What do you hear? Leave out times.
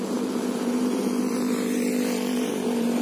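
Large diesel bus engine idling steadily, its hum swelling slightly a couple of times.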